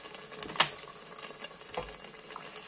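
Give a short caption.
Chicken in tomato-and-cream sauce bubbling softly in an electric pressure cooker's pot on its sauté setting.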